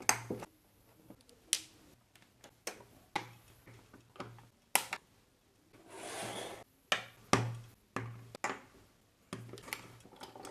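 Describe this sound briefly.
LEGO plastic bricks and parts being handled and pressed together: irregular clicks and taps.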